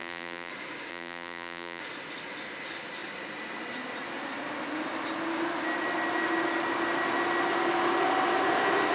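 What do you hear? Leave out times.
EP07 electric locomotive starting away from a station stop with its passenger train and accelerating towards the listener: a steady mechanical whirr with a thin high whine and a lower hum that rises in pitch, growing louder as it nears.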